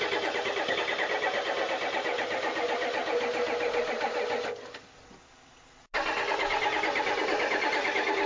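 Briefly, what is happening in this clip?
Ford 7.3 IDI V8 diesel being cranked over by its starter in two long bursts with a pause between, turning over without firing. The injection pump is not delivering fuel to the injectors, which the crew blames on a failed fuel shutoff solenoid.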